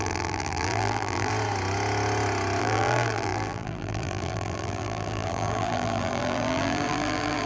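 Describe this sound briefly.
Gas-powered pole saw running while cutting limbs high in a dead tree, its engine revving up and down repeatedly.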